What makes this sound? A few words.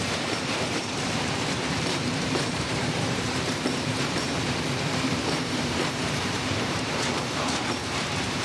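freight train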